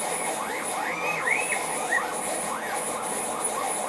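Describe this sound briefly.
Stepper motors of a DIY CNC router, run unmounted on the bench at 400 inches per minute, whining in many quick rising-and-falling pitch sweeps as they speed up and slow down through the program's moves.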